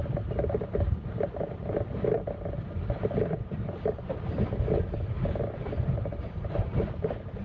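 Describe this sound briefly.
R32 subway car running along the track, heard from inside at the front window: a steady rumble and rattle of wheels on rail and the car body.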